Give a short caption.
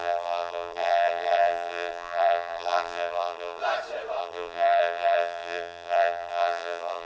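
A group of people shouting and chanting together in repeated, overlapping bursts.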